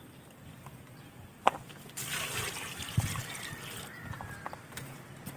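Water poured from a plastic dipper into a metal cooking pot full of sliced young jackfruit, splashing onto the pieces for about two seconds. A single sharp knock comes just before the pour.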